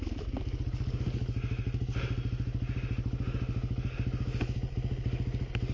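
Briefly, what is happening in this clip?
Dirt bike engine running at low revs while the bike picks its way over rocks and through water.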